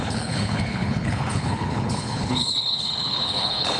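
Basketball game noise on a gym court, ball bouncing and play going on, then past the middle one long, steady, high blast of a referee's whistle that stops shortly before the end.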